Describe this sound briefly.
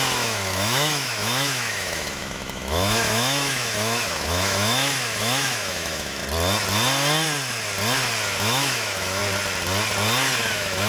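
Two-stroke chainsaw ripping lengthwise through a spruce log to mill a board, its engine pitch rising and falling again and again as the chain bogs under load and recovers.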